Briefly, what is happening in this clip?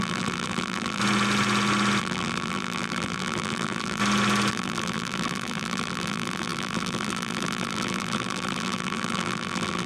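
16mm film projector running: a loud, steady mechanical hum of constant pitch.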